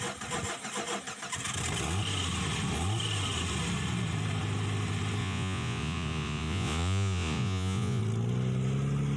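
A car engine cranking on the starter, catching about one and a half seconds in, then idling with a few quick revs.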